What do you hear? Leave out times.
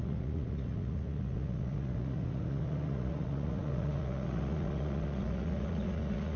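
Rover SD1 race car's engine heard from inside the cabin, running hard with its pitch climbing in long rising sweeps and dropping back several times at gear changes and lifts.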